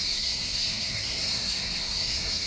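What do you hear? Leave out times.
Steady high-pitched hiss over a faint low rumble, even throughout with no distinct events.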